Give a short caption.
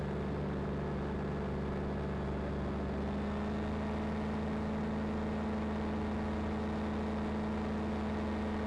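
Ultralight aircraft's engine and propeller droning steadily in flight, heard from on board.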